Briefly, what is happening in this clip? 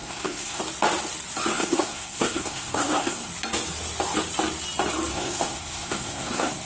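A spatula stirring and scraping spinach and gongura leaves in a non-stick kadai, with frequent short scrapes and clicks against the pan over a steady sizzle of frying.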